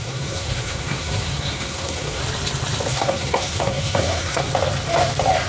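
Slices of ham sizzling in an oiled nonstick frying pan: a steady hiss with crackles and small pops that grow busier from about halfway, as chopsticks shift the slices. A high-pitched voice cuts in loudly near the end.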